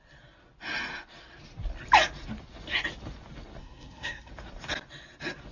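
A woman's breathing: irregular gasps and breaths about once a second, with a short falling whimper about two seconds in, after a sharp click at the very start.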